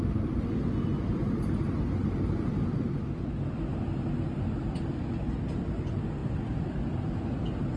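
Steady low rumble of an airliner cabin in flight, the engine and airflow noise even throughout, with a few faint clicks.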